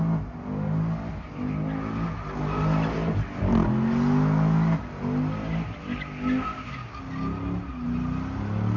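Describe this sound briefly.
Fifth-generation Chevrolet Camaro doing burnouts and donuts: the engine revs up and down hard while the rear tyres squeal and spin on the pavement.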